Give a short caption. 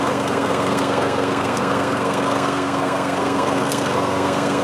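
Kohler engine of a Toro Recycler walk-behind lawn mower running at a steady speed with no surging or hunting, now that a replacement main jet is in its carburetor.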